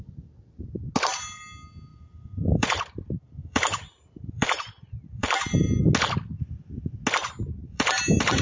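Kel-Tec CP33 .22 LR pistol firing CCI standard-velocity 40-grain rounds: about ten sharp cracks, roughly a second apart and coming quicker near the end. Many shots are followed by a ringing metallic clang from a struck steel target.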